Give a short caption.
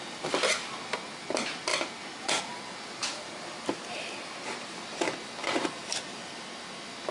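Screwdriver work on a flat-screen TV's power supply board and sheet-metal back chassis: irregular sharp clicks and knocks, about a dozen, as the board's screws are taken out.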